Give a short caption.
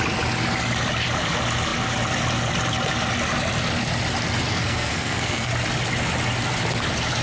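Water trickling and splashing steadily down a small stacked-stone waterfall into a koi pond.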